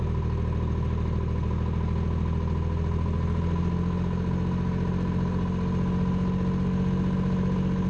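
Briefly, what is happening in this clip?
Detroit Diesel 3-53 three-cylinder two-stroke diesel in a Clark 664B skidder, heard close to its exhaust stack.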